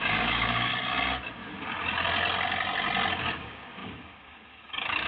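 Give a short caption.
Belarus tractor's diesel engine revving hard in three surges, with lulls between, as its front blade shoves against a mud-brick wall under load.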